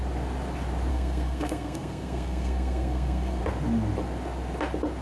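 A steady low machine hum with a rushing noise underneath, and a few faint clicks about one and a half, three and a half and five seconds in.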